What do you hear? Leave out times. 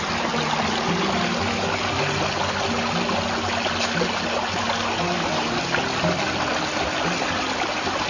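Small river flowing steadily: an even rush and trickle of water.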